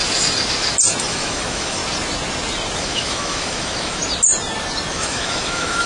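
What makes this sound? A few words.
bird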